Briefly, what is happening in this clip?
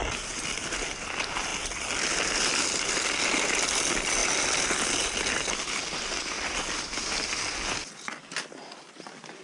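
Skis scraping and gliding over a groomed snow trail at speed.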